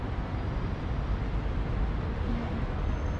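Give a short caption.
Steady low rumble of outdoor city background noise, with no distinct event standing out.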